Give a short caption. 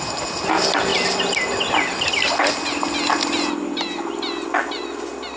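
A bird calling in quick runs of short, falling chirps, several times over, above a faint steady high drone of insects.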